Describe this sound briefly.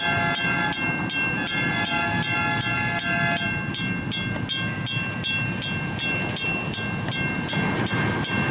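A low rumble.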